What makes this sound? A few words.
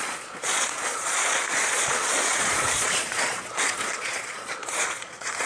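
footsteps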